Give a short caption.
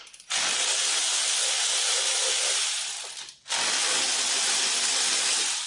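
Cordless electric ratchet spinning out valve-cover bolts.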